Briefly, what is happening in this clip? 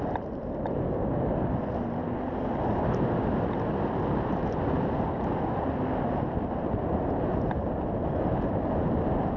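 Wind rushing over the camera microphone in paraglider flight.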